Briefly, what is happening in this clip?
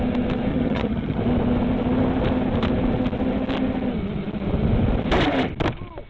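The 1750kv 2508 brushless motors and 7-inch two-blade props of an FPV quadcopter buzz with a steady tone under heavy hiss from the analog video link's audio.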